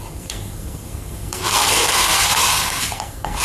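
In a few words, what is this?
toy RC car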